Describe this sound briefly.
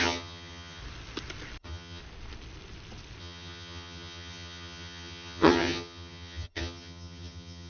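Chicken gizzards sizzling in a hot wok while a metal spatula stirs and scoops them, with a steady frying hiss.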